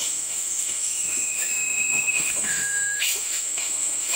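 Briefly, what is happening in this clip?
Steady high-pitched drone of insects.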